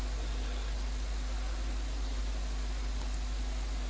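A steady deep hum with a light hiss and a fainter steady higher tone, unchanging throughout.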